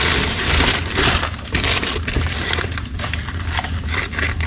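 Brown kraft packing paper crumpling and rustling as hands dig through it in a cardboard box, with a plastic parts bag crinkling as it is lifted out. The rustling is heaviest for the first two seconds, then thins to lighter, scattered crackles.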